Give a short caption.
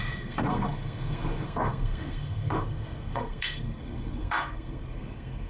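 Small cut wooden blocks being picked up and set down on a workbench: about eight light wooden knocks and clacks at irregular intervals, over a steady low hum.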